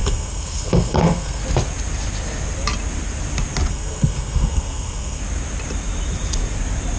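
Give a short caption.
Scattered metal clicks and knocks as circlip pliers work a retaining clip onto the pushrod of a brake master cylinder.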